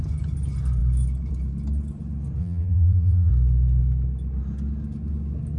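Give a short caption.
Ford F-250 pickup's engine running, heard from inside the cab as the truck moves slowly with the trailer.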